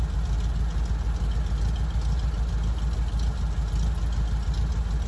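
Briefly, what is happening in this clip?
Two air-cooled flat-four engines idling together: a 1720cc Porsche 912 engine and a 1488cc VW 36hp engine with Okrasa-style heads and dual Weber 40 IDF carburettors. A steady idle with no revving.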